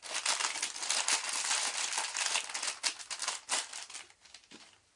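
Clear plastic bag crinkling as small miniature figures are handled and taken out of it, dying away near the end.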